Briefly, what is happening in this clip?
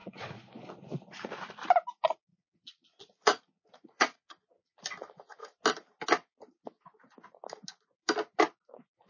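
Food ingredients being spooned and dropped by hand into a blender jug: scattered clicks, knocks and spoon taps.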